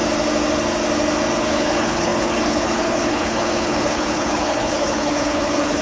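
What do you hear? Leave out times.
A steady engine hum holding one pitch throughout, with no revving or impacts.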